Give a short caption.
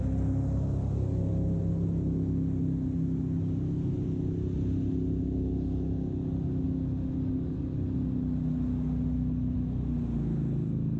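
Evinrude outboard motor running steadily.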